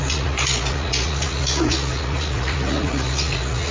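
People eating sour lemon slices: faint clicks and mouth smacks over a steady low hum, with two brief murmured sounds near the middle.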